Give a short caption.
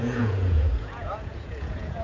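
Wind buffeting the microphone: a low rumble that comes in two gusts.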